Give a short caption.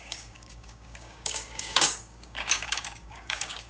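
Chopsticks and spoons clinking and tapping against stainless-steel bowls and plates.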